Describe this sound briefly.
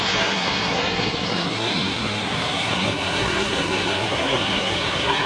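F-16 Fighting Falcon's jet engine in a flying display.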